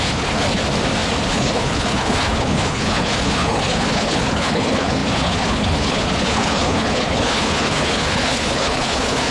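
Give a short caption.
Bow wave of a moving trawler rushing and splashing along the hull, with wind buffeting the microphone and the boat's engine running low underneath. It is a steady, unbroken wash of noise.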